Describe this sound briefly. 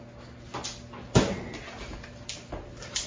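Kitchen handling noises: scattered knocks, clicks and rustles as items are picked up and set down on the counter.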